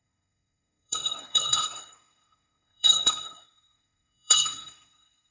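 Wine glass tapped to call a room to order: four bright, ringing clinks, the first about a second in, a second half a second later, then two more at intervals of about a second and a half, each dying away.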